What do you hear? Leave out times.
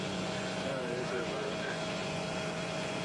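Steady drone inside the passenger cabin of a Greyhound coach bus: engine and ride noise with an unchanging low hum and a higher held tone. Faint voices talk in the background.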